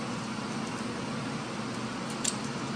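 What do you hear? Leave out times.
Steady hum of an indoor range's ventilation, with a few light clicks.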